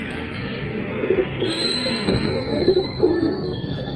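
Male highflyer pigeon cooing: a run of low, warbling coos starting about a second in. A thin, steady high whistle-like tone runs alongside from about one and a half seconds in.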